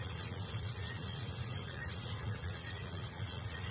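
Steady, high-pitched insect chorus over a low background hum.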